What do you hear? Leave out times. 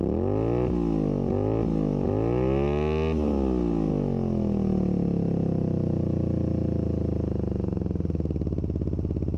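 Honda VTR250's 90-degree V-twin breathing through an LCI short stainless slip-on muffler with the baffle removed.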